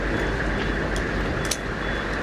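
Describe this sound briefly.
Steady, loud mechanical running noise, like an engine or heavy machinery, with a few light clicks scattered through it.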